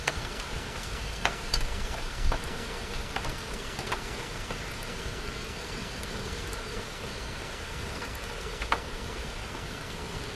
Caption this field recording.
rain, drops, tin shelf, porcelain tea cups